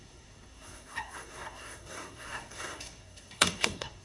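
Pencil scratching in short repeated strokes on a wooden boat stem along a batten, about four strokes a second, followed near the end by two sharp clicks.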